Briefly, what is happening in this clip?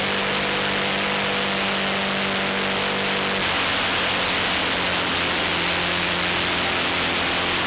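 A quarter-scale RC Piper J3 Cub's motor and propeller running steadily in flight, heard loud and close from an onboard camera mic with heavy wind rush.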